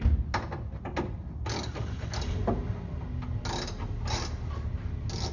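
A 10 mm ratcheting wrench clicking as it backs out a bolt: a few light ticks, then about half a dozen short bursts of ratchet clicks.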